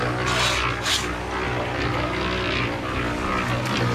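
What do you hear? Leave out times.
Concrete mixer running, its drum turning a batch of concrete: a steady motor hum under a continuous grinding rattle of the mix.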